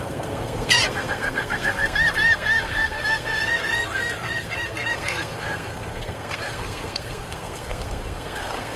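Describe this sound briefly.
Gentle ocean waves breaking and washing up a sandy beach.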